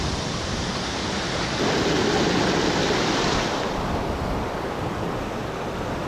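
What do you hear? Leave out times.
Steady rush of water: a forest waterfall falling into its pool and a mountain stream tumbling over boulders.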